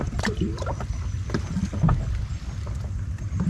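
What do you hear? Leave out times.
Steady low rumble of sea and wind, with scattered small clicks and taps.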